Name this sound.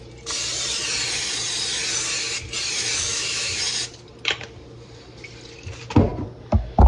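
cooking spray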